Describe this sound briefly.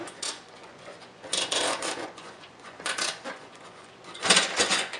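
A long nylon zip tie being threaded around the defrost sensor on the evaporator coil and pulled tight: scattered small clicks and taps, with four short bursts of ratcheting as the tie is drawn through its lock.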